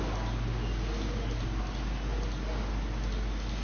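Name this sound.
mouse click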